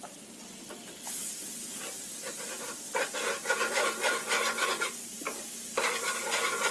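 Margarine sizzling on a hot flat griddle pan while a wooden spatula spreads it, scraping across the pan's surface in two spells of strokes. The sizzle starts about a second in.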